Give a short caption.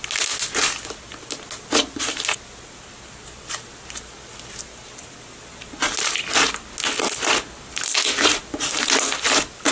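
Thick, stretchy slime being squeezed, kneaded and pressed by hand, giving runs of sticky clicks and crackles.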